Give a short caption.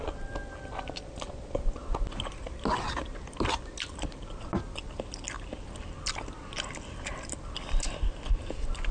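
Close-up eating sounds of someone chewing and slurping cheesy Samyang carbonara noodles, with wet mouth noises and scattered sharp clicks.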